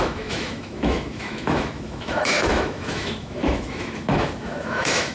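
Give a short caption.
Irregular soft thumps and scuffs of sneakers and hands landing on a foam exercise mat over a tiled floor during repeated burpees.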